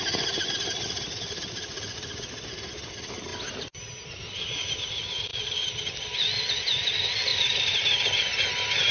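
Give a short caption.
Electric motors and gear trains of scale RC rock crawlers whining under throttle, the pitch rising and falling as the throttle changes.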